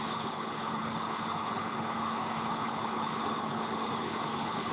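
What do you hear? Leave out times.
New Holland CR combine harvester running under load while cutting wheat: a steady engine drone with the rush of the header and threshing machinery.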